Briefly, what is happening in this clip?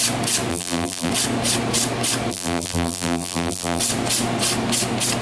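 Electric nail drill humming steadily while its bit grinds gel off a fingernail in quick, regular scratching strokes.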